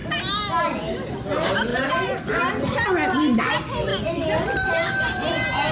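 Several children talking, shouting and laughing over one another, with no clear words.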